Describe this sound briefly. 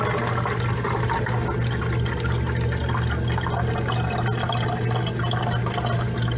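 Distilled water pouring from a plastic measuring cup into a plastic bottle, a quiet steady trickle.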